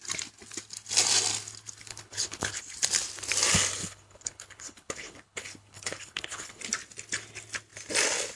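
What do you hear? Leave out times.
A pig chewing iceberg lettuce: irregular wet crunching and lip-smacking, with louder bouts of munching as he tears at the head.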